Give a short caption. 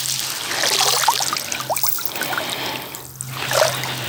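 Lake water sloshing and dripping as a fishing net and line are handled at the water's edge, with irregular small splashes.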